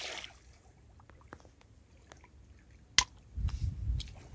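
Shallow water splashing briefly as a large fish is handled in a fishing net, dying away within half a second, then faint wet clicks and a few low thuds near the end.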